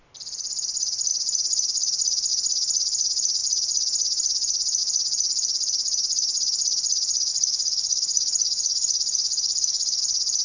river warbler, Meeksi
river warbler up close